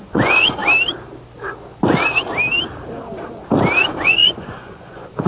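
Felt being rolled by men pushing and kicking a roll of wet wool in unison. Four strokes, about one every second and a half, each a thump followed by two short squeaks that rise in pitch.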